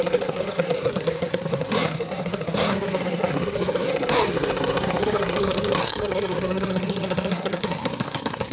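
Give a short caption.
Mini bike's small gasoline engine running steadily with a fast, even beat.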